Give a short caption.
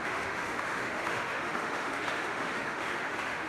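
Audience applauding steadily, the clapping starting suddenly.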